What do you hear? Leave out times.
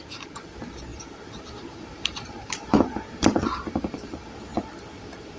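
Scattered light clicks and knocks of a brass Omni prop replica being handled as its globe is turned and lifted out of the case.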